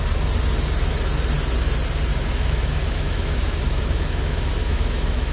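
Model commuter train running along the layout track: a steady low rumble with an even hiss, mixed with room background noise.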